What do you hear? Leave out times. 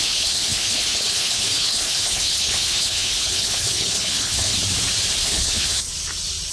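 Mountain-valley nature ambience.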